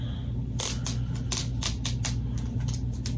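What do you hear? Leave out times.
A sticker being picked at and peeled off a Blu-ray case.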